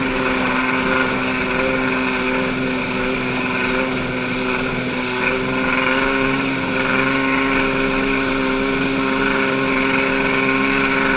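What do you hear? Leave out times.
A boat's engine running steadily while under way.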